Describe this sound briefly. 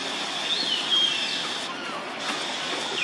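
Outdoor forest ambience: a steady high-pitched insect drone.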